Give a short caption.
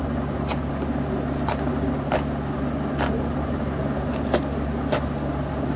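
Thin paper tear-off strip being pulled away by hand along the perforated edge of a mailer, giving short, sharp, irregular clicks and ticks, over a steady low background rumble and hum.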